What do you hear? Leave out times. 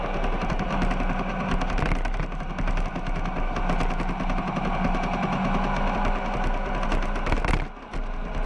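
A vehicle engine running hard at high revs, its pitch rising and falling.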